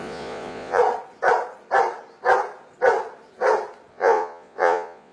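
Golden retriever barking nine times in an even run, about two barks a second, starting about a second in: the dog barking out a count of ten on command.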